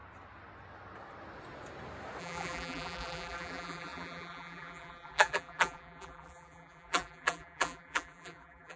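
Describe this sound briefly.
Sharp plastic clicks and knocks as an aftermarket grille is pressed and snapped into place on the front of a Ford F-350.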